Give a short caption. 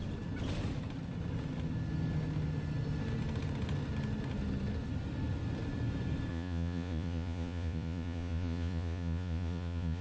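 Dennis Dart SLF bus heard from inside the saloon: its diesel engine and loud Voith automatic gearbox whine.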